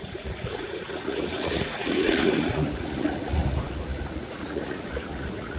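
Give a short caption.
ED4M electric multiple unit pulling into the platform.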